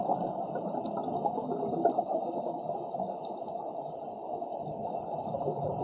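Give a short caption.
Muffled underwater water noise picked up by a submerged camera: a steady low rushing and gurgling that swells and eases slowly.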